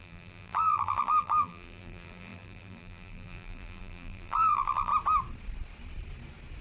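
Zebra dove (perkutut) singing: two short phrases of rapid, staccato coo notes, five or six notes each, about half a second in and again about four and a half seconds in.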